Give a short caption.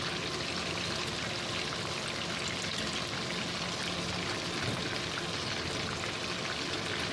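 Salmon pieces shallow-frying in hot oil in a pan, a steady sizzle with fine crackling.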